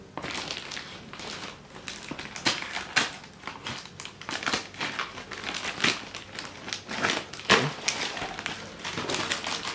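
Black plastic parcel wrapping crinkling as it is cut with scissors and pulled open by hand: a run of irregular crackles and rustles.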